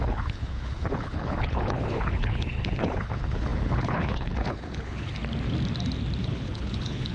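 Strong wind and blowing spray buffeting the microphone in irregular gusts over a steady low rumble, on the open deck of a tour boat in the mist at the foot of Niagara Falls.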